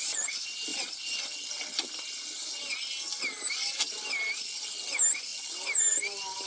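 Corded electric drill mounted in a drill stand, running and boring into a wooden door stile. It starts abruptly, gives a steady high whine, and dips in pitch about five times as the bit bites into the wood.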